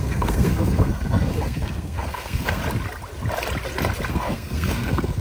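Water sloshing and splashing as people wade through a pond dragging a fishing net, with a low, uneven wind rumble on the microphone.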